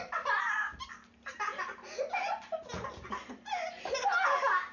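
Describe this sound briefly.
A baby laughing hard in repeated bouts of giggles and belly laughs, with short breaths between them.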